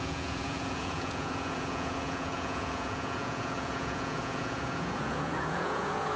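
Pickup truck engine held at high revs during a burnout, steady for about five seconds, then rising and falling in pitch, with a short dip near the end.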